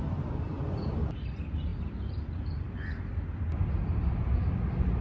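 Outdoor ambience: a steady low rumble, with a few faint high chirps between about one and three and a half seconds in.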